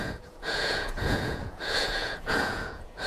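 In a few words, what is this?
breathing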